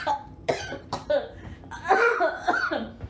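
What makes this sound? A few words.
cough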